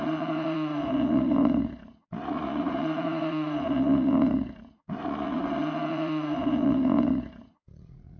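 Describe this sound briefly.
African buffalo bellowing.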